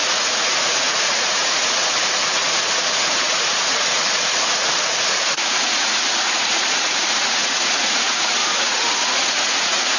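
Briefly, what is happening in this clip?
Mountain stream below the Dzhur-Dzhur waterfall rushing over small rapids and cascades into rock pools: a loud, steady rush of falling water.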